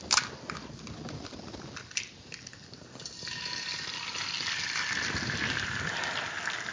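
An egg frying in bacon fat in a cast iron skillet: a few light clicks and taps, then a steady sizzle that starts a little past halfway through.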